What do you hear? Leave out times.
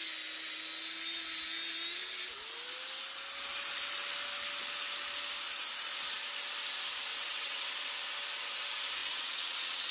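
Corded angle grinder cutting into an air-conditioner radiator coil, running steadily with a hissing grind.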